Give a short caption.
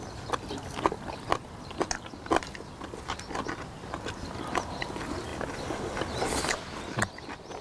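Close-miked eating sounds: several people chewing braised pigs' feet (jokbal), a dense, irregular run of wet smacks and short clicks.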